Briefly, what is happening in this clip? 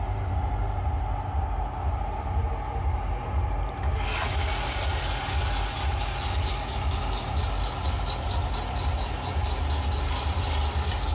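Coffed SRE 500 electric coffee sample roaster running with a steady low hum.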